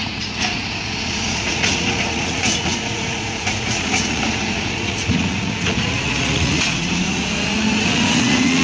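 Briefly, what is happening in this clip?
Side-loading garbage truck, an Iveco Stralis diesel with a Bucher hydraulic lifting arm, working at the kerb.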